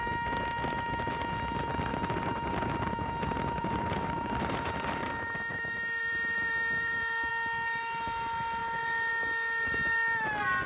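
FPV Model MC2204 2300 kV brushless motor on a thrust-test stand, spinning a 5x3 propeller at full throttle on a 4S battery. Its whine rises as it spools up, holds a steady high pitch over the rush of prop wash for about ten seconds, then steps down and winds down to a stop near the end.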